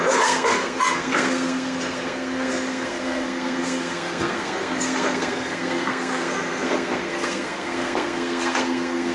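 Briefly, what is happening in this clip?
Belt conveyor and pan mixer of a brick-making plant's pre-feeding system running: a steady mechanical hum with a low drone.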